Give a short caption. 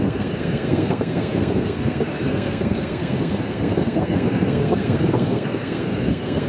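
Fast, foaming river water rushing and churning in a steady, loud roar, with wind buffeting the microphone.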